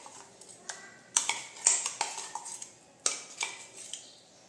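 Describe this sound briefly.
Metal spoon scraping and clinking against a stainless steel mixer-grinder jar and steel bowl while ground lentil paste is scooped out: about a dozen irregular clinks and scrapes, some with a short metallic ring.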